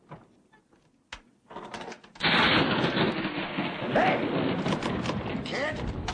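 A closet door clicks shut. About two seconds in, a loud, sustained noise begins, with sharp knocks and a man yelling over it.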